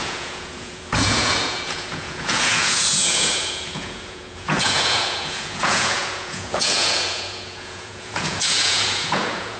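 A Taekwon-Do pattern performed on foam mats: about seven sharp snaps and thuds, one with each technique, from the uniform cracking and the feet landing and stamping, each echoing in a large hall. The heaviest thuds come at the start and about a second in, after a kick. A longer hissing swell about two and a half seconds in fits a controlled breath.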